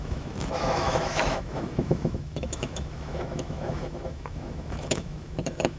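A small open-end wrench clicking and scraping on a pressure gauge's metal fitting as the gauge is tightened into an airgun's regulator block. There is a longer scraping stretch about half a second in, then scattered light clicks.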